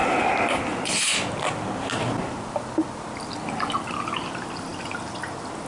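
A glass bottle of sparkling water being opened, with a short loud noisy burst as the cap comes off and a few clicks, then the water poured into a drinking glass, trickling and fizzing faintly.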